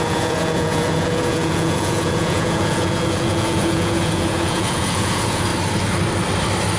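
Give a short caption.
NSW 81 class diesel locomotives hauling a wheat train past.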